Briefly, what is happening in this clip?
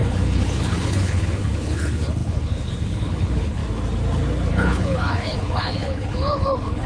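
Auto-rickshaw riding through street traffic: a loud, steady low engine and road rumble heard from inside the cabin.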